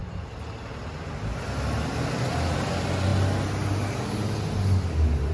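A car passing by, its road noise growing to its loudest about two and a half to four and a half seconds in, over a steady low rumble of wind on the microphone.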